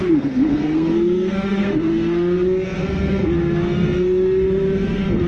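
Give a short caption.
Yamaha TZ250 two-stroke V-twin race engine at racing revs.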